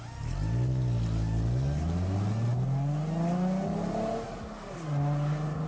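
Volkswagen Jetta GLX VR6 engine accelerating away from a standstill. The pitch climbs steadily for about four seconds, drops briefly at a gear change about four and a half seconds in, then holds steady.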